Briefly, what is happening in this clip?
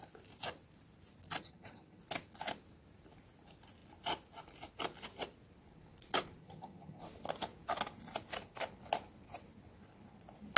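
Small knife cutting around the stem and scraping out the core and seeds of a green bell pepper: a string of crisp, irregular crunches and clicks.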